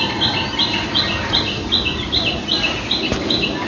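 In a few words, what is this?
bird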